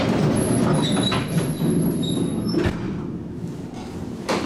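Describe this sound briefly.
Doors of a 1967 Flohr-Otis traction elevator sliding shut.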